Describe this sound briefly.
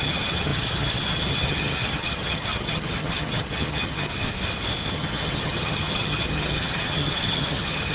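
Chorus of insects: several steady high-pitched trills.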